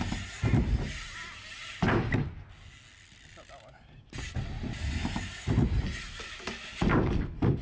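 BMX bike ridden on wooden ramps: tyres rumbling over the plywood deck and the rear hub's freewheel ratcheting as it coasts, with loud knocks and clatter from the bike in several bursts, the last near the end as the rider comes off the bike.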